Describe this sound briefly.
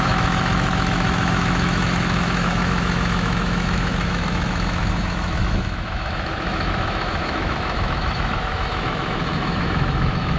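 A 2018 Hino 268 box truck's inline-six diesel engine idling steadily.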